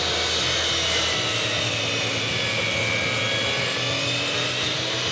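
DeWalt miter saw running at full speed as its blade is lowered through wooden ramp stock. Near the end the motor is switched off and its whine slides down as the blade spins down.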